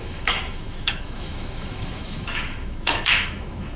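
Snooker balls and cue making sharp clicks. The loudest is a pair of clicks about three seconds in, with fainter knocks earlier.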